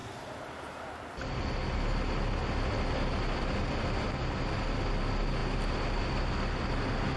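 Diesel intercity coach engine running as the bus drives slowly through a turn, a steady low rumble. It comes in suddenly about a second in, after a quieter stretch of street background.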